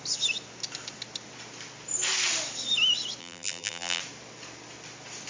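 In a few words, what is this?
puppy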